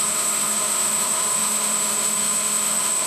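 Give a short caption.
Schaublin 102 lathe running steadily with a high-pitched whine.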